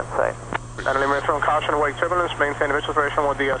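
A voice over the aircraft radio, narrow and tinny, talking from about a second in almost to the end, over a steady low hum in the cabin.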